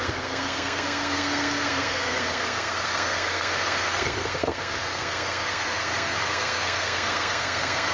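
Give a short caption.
Steady engine and machinery noise of a small car ferry idling at the dock.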